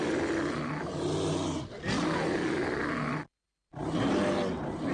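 Brown bear growling in three long, rough calls: two back to back, then a third after a short silence about three and a half seconds in.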